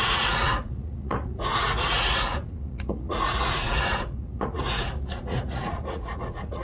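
Scratch-off lottery ticket being scratched with a small tool: a run of rasping scrapes, with longer strokes in the first few seconds and shorter, quicker ones from about halfway on.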